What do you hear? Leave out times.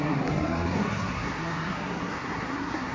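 JCB 3CX backhoe loader's diesel engine running.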